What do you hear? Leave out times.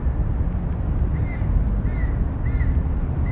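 A crow cawing, about five short caws in a loose series, over a steady low rumble of street noise or wind.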